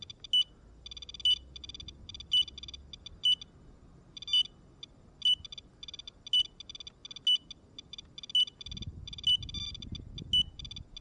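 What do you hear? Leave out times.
Geiger counters (a SOEKS and a DP802i) counting radiation.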